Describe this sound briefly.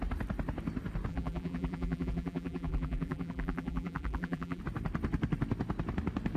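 Helicopter rotor chopping steadily and rapidly, an unbroken loud drone.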